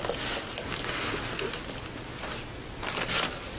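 Cardboard shipping box being opened by hand: faint scraping and rustling of cardboard and packing tape, with a few light clicks and taps.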